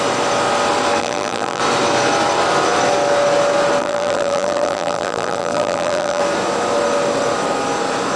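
A steady hum with a few held tones over an even hiss, with a couple of short knocks near the end.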